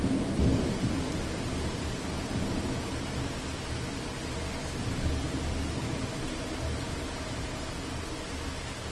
thunder noise 003
single thunder burst with light rain
field-recording, thunder